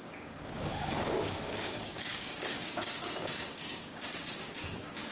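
Irregular clicks, knocks and rubbing as a heavy upholstered tube is handled and slid along the long cylinder arm of an industrial sewing machine, loudest about a second in.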